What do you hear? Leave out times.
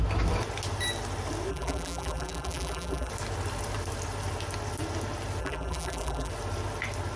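Garlic cloves in their skins frying gently in olive oil: a soft sizzle with scattered small pops over a steady low hum.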